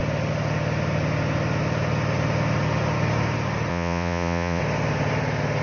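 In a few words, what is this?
truck engine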